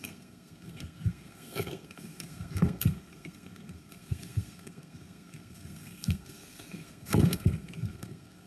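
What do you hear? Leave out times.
Handling noise from hand-weaving 550 paracord on a wooden bracelet jig: irregular knocks and taps as the cord is threaded and pulled tight against the jig, with soft rubbing of cord, over a faint steady hum.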